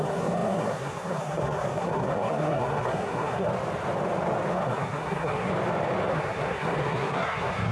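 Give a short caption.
McDonnell Douglas MD-80-series jetliner landing, with gusty wind on the microphone.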